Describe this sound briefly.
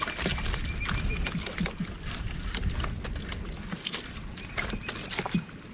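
Live fish, spotted scats and eeltail catfish, flapping and slapping in the wet wooden hull of a boat: a quick, irregular patter of wet knocks over a low wind rumble on the microphone.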